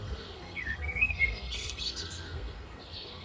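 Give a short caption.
Birds chirping and singing.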